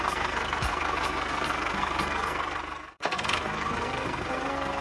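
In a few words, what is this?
tractor engine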